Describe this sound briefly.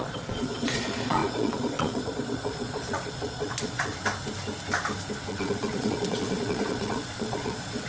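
Kitchen clatter from a metal spoon and a steel mixing bowl of pancake batter being handled.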